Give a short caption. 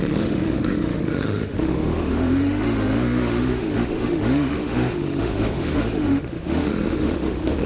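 Yamaha YFZ450R quad's new single-cylinder four-stroke engine being ridden on its break-in. Its pitch rises and falls with the throttle.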